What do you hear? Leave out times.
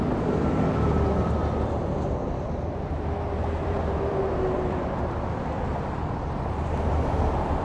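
Road traffic passing.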